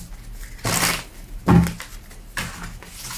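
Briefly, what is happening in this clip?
A deck of paper reading cards being shuffled and handled by hand: soft swishes of cards sliding against each other, broken by several sharp knocks as the deck meets the table.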